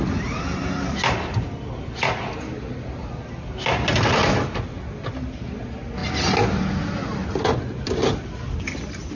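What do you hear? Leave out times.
Steady background noise with about half a dozen sharp knocks and clicks.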